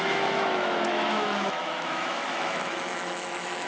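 Race car engines running at high revs, the pitch rising for about a second and a half before the sound changes abruptly.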